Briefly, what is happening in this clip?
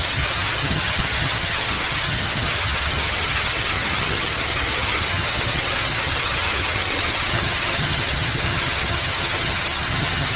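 Waterfall pouring over rock into a plunge pool: a steady rushing hiss, with irregular low rumbling underneath.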